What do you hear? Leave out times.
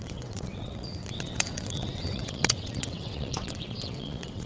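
Wood fire crackling and popping in an open stone hearth, with birds chirping now and then.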